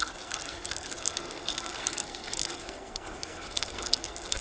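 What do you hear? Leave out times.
Fishing reel clicking densely and irregularly as line is worked in against a hooked carp.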